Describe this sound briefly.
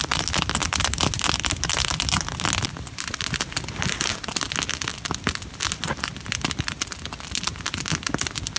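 Campfire crackling, with many irregular sharp pops and snaps of burning wood throughout.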